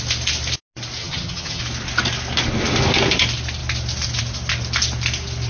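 Steady rain falling on a wet patio and garden, with many separate drops striking. The sound cuts out completely for a moment about half a second in.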